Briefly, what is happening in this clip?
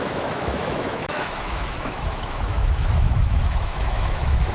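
Splashing and churning water from several swimmers swimming freestyle, a steady rushing wash.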